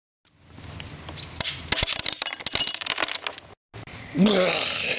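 Gravel crunching and clicking in quick, irregular ticks as a body and a wooden board shift on it. About four and a half seconds in, a loud, short vocal cry follows.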